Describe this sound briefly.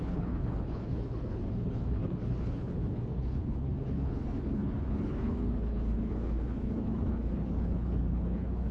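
Outboard motor of a Highfield Sport 390 RIB running under way, its pitch stepping up and down a few times, with heavy wind on the microphone and water rushing past the hull.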